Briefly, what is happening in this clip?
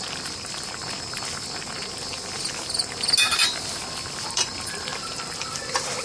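Fish curry simmering and bubbling in an aluminium karahi, stirred with a steel spatula.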